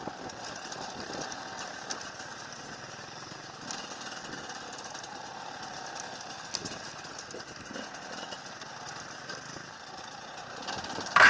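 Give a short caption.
Enduro dirt bike engine running over a steady rush of wind and trail noise while riding a rocky trail, cut by a few sharp, loud knocks.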